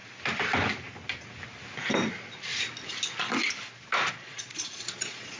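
A small glass bottle and other small objects handled on a table: a handful of sharp, irregular clinks and knocks.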